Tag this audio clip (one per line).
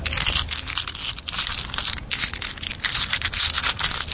OWI
Shells